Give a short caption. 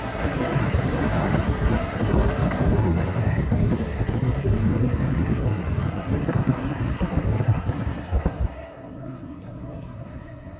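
Hino 500 FM260TI truck's diesel engine running steadily on the move, heard from inside the cab.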